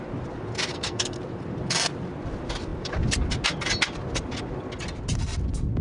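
Scattered sharp clicks, knocks and scrapes of hard objects being handled and set down, several to the second.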